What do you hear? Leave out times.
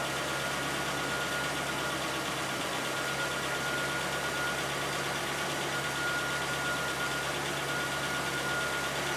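Nissan Z24S 2.4-litre four-cylinder petrol engine idling steadily on new rod bearings, with a ticking from the top end that the owner puts down to an exhaust valve.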